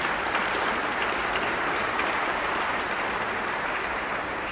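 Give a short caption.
Audience applauding in a church.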